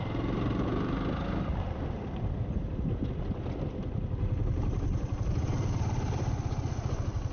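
Sport motorcycle's engine running as the bike is ridden along a rough dirt track, its pulsing exhaust note growing louder about four and a half seconds in.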